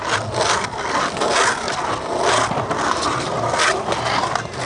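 Skateboard wheels rolling over stone paving, a rough grinding hiss that swells and fades several times, with a couple of short sharp clicks in the second half.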